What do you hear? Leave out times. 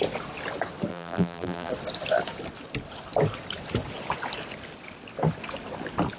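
Choppy lake water lapping and slapping against the hull of a fishing boat, a steady wash of water noise broken by many short, irregular knocks and splashes.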